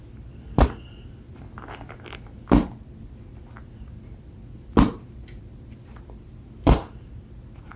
Sound effects > Objects / House appliances
SPRTField-Samsung Galaxy Smartphone, MCU Baseball, Catch with Mitt Nicholas Judy TDC
A baseball being catched with a mitt.
ball, baseball, catch, foley, mitt, Phone-recording